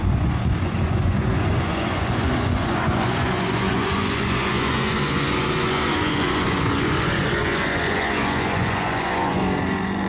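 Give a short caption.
Small minibike engines running hard as two minibikes race down a drag strip: a steady engine drone whose pitch wavers slightly.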